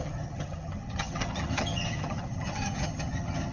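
Tata Hitachi 33 mini excavator's diesel engine running steadily as the machine works, with scattered short clanks and knocks from about a second in.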